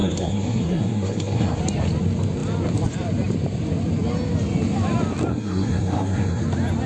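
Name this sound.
car engine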